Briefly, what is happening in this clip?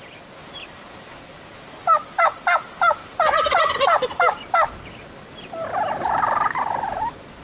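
Gould's wild turkeys calling.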